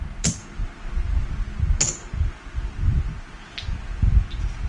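Two sharp clicks about a second and a half apart, then a few fainter ticks, over soft low knocks of handling on the table.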